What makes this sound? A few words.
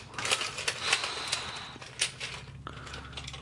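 plastic toy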